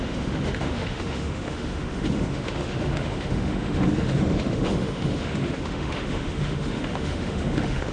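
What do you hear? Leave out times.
Steady rain falling.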